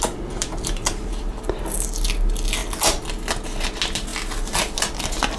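Masking tape being peeled off the edge of a ballasted model railway track bed: an irregular string of small crackles and ticks, with one sharper click about three seconds in. The tape pulls away some ballast grains where they were not glued down.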